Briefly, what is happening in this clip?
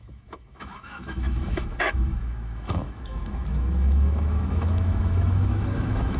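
Engine of a Suzuki off-road 4x4 running at low revs.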